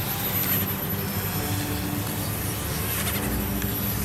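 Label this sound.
model jet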